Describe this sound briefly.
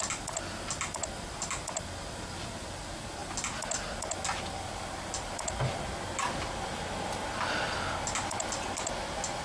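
Clicks of a computer mouse and keyboard at a desk: sharp single and quick paired clicks at irregular intervals, over faint steady room hiss.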